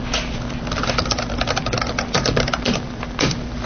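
Typing on a computer keyboard: a quick, uneven run of keystrokes entering a web address, ending with one louder keystroke about three and a half seconds in.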